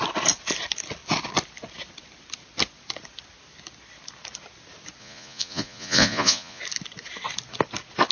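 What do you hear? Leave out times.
A knife blade scraping and slicing through packing tape on a cardboard box, with scattered sharp clicks and short scratchy scrapes separated by quiet gaps.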